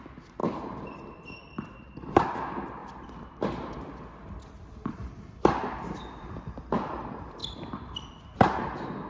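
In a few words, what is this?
tennis ball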